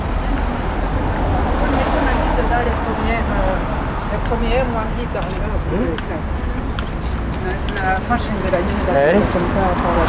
Rue du trone, Ixelles - Rue du trône
In the street, Zoom H6